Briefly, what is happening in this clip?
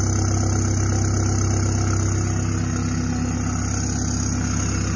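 Volkswagen Passat 2.0 CR TDI four-cylinder diesel idling steadily through a 3.5-inch straight-pipe exhaust.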